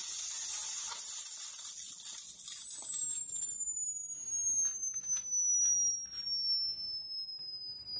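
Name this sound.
tone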